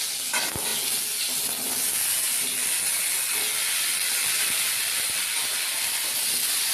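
Raw pumpkin chunks dropped into a steel kadai of hot mustard oil, hissing and sizzling steadily as they start to fry. There is a sharp knock about half a second in, then a few light taps of the pieces and the spatula against the pan.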